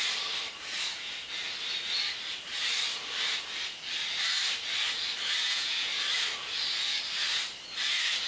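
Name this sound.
jay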